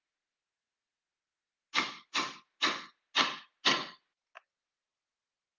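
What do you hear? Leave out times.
Hammer tapping copper wire staples down over metal rods into a wooden post.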